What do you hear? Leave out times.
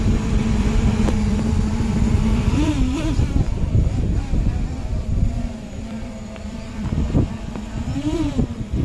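A 7-inch FPV quadcopter's brushless motors and propellers droning. They hold one steady pitch while it hovers.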